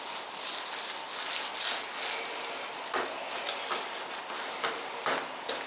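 Food wrapping foil rustling and crinkling as meat spread is rolled up in it into a sausage-shaped log, with a few sharper crackles in the second half.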